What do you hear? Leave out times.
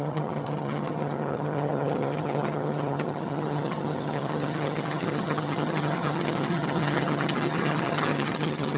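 Automatic car wash machinery running.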